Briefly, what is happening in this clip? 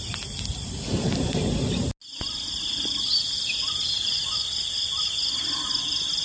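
Steady high-pitched evening insect chorus.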